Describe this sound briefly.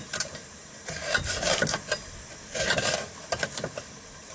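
Knife slicing a green pepper on an aluminium tray.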